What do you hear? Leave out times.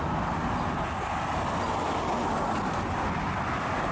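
Road traffic.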